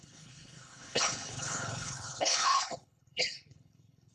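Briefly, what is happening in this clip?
Three harsh, cough-like bursts.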